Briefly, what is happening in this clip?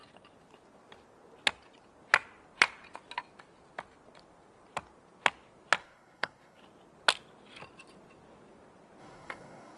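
An axe splitting kindling on a wooden chopping block. Many sharp woody knocks come in runs of quick strikes, broken by short pauses.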